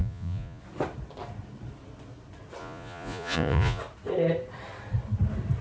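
Kick scooter on a concrete driveway during a trick attempt: mostly quiet rolling and light knocks, with a sharp clatter of deck and wheels hitting the concrete about three and a half seconds in, and a few low thumps near the end.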